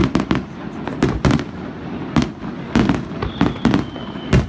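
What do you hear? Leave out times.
Aerial fireworks display: a rapid, continuous barrage of shell bursts and bangs. Several long, falling whistles sound high above the bursts.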